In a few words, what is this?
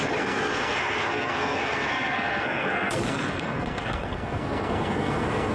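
gunfire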